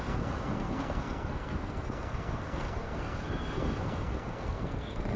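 Road noise from a small commuter motorcycle riding in city traffic: a steady rush of its engine, tyres and wind on the microphone, with the surrounding traffic mixed in.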